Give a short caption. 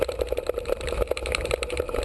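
Mountain bike descending a dirt trail at speed, heard from a camera mounted on the bike: a steady rush of wind and tyre noise with a deep rumble and constant small rattles and knocks from the bike shaking over the ground.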